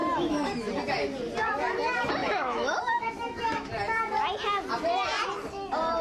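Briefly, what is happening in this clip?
A roomful of young children talking and calling out at once, many high voices overlapping.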